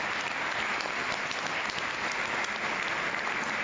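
Congregation applauding steadily, many people clapping at once.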